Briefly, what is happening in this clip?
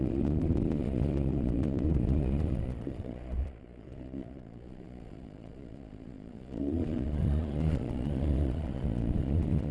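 Motorcycle engine running with wind rush over a helmet-mounted camera while riding.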